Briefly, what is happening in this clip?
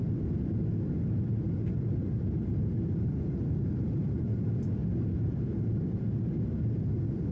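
Steady cabin noise inside a Boeing 767-400ER on final approach with flaps extended: an even, low rumble of engines and rushing air heard through the fuselage.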